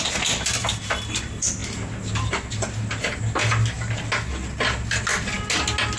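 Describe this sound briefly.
A knife scraping insulation off electrical cable.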